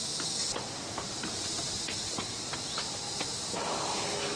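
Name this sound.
insects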